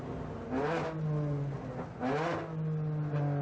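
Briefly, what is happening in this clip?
BMW M4 GT4 race car's twin-turbo inline-six heard from inside the cabin, pulling hard through the gears with three quick upshifts.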